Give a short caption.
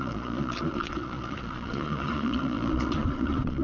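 Heard underwater in a swimming pool: a steady muffled hum with frequent sharp knocks and clacks, from underwater hockey sticks and the lead puck striking the tiled pool bottom.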